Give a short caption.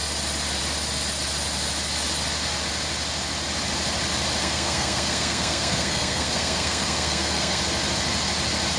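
Large sawmill band saw running steadily while its blade cuts lengthwise through a log: a constant low machine hum under a high hiss that shifts in level a few times.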